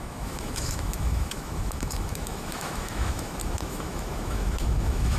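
Wood campfire crackling, with irregular sharp pops and snaps, over a low rumble that grows louder toward the end.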